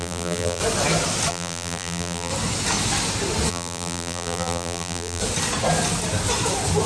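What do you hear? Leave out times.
Rice frying on a teppanyaki steel griddle, sizzling steadily as two metal spatulas stir and scrape it.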